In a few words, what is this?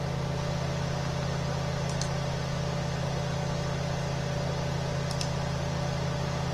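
background hum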